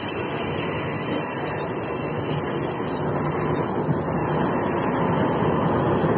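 Electric multiple-unit suburban train running, heard from on board: a steady, even noise of wheels on track and air.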